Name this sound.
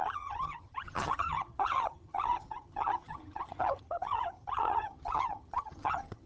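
guinea pig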